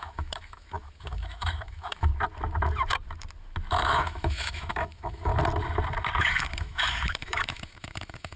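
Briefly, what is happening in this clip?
Water sloshing and splashing around a speargun-mounted action camera at the sea surface, in irregular swishes and surges over a low rumble.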